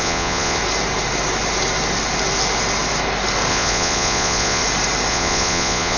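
Spotting-table gun hissing steadily as it jets onto a wet, peroxide-spotted patch of a garment, with a brief drop about three seconds in.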